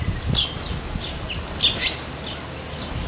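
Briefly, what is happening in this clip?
Small songbirds at a seed-covered bird table giving short, high chirps, a dozen or so spaced irregularly.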